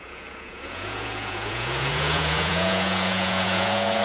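Small brushless RC motor (a rewound 2205, about 1400 KV, on a 3-cell battery) spinning a thin 3D-printed 8-inch two-blade propeller up to full throttle on a thrust stand: a rising whine with a rush of air, steady from about two seconds in. At full speed the thin printed blades flutter, which the tester blames for the propeller's low thrust.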